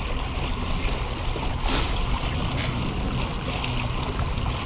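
Wind rumbling on the microphone over water rushing along the hull of a pedal-drive kayak under way at about 4.5 miles an hour.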